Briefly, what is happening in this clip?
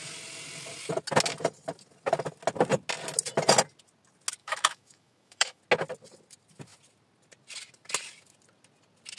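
Small metal parts of a three-phase electricity meter clinking and knocking as it is handled and dismantled.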